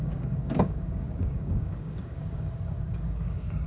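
A steady low background hum, with a single short knock about half a second in.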